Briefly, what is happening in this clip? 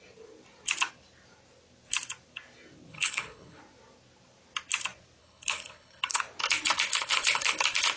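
Redragon K580 VATA mechanical keyboard being typed on: a fast run of keystrokes.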